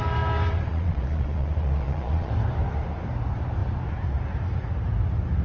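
Metrolink commuter train's air horn sounding a chord that cuts off about half a second in. After that, the steady low rumble of the diesel-powered train rolling along the track.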